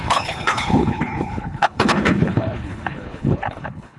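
A towed howitzer's firing report fades at the start. A string of sharp metallic clanks and a brief metallic ringing follow as the gun is worked, with another loud bang about two seconds in.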